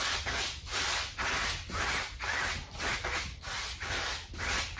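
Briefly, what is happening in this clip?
A large round chalk brush scrubbing acrylic paint back and forth across a stretched canvas.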